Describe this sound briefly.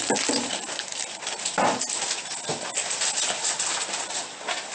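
Groceries being unloaded: bags rustling and items clunking as they are handled and set down.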